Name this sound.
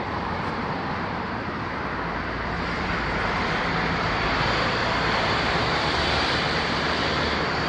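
traffic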